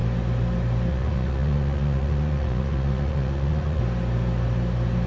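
Steady low hum with a faint, higher steady tone over a light hiss, with no distinct event.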